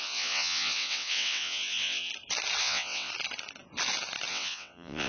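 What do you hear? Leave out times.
Mini shopping cart's small, worn wheels rolling over rough asphalt, with the cart rattling close to the microphone; the steady clatter breaks off briefly a few times.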